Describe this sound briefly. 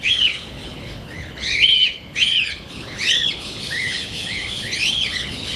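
A flock of cockatiels chirping: short high calls that rise and fall, often in quick runs of two or three, over a fainter continuous chatter.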